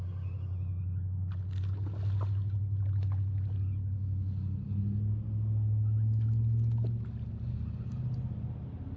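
Low, steady rumble of a spinning reel being cranked while a hooked fish is played on the rod, with scattered faint clicks.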